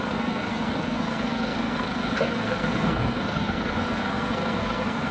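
Double-decker diesel bus idling at a stop: a steady engine hum with a faint, constant whine above it.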